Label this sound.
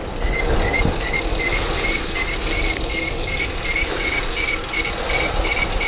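bicycle chain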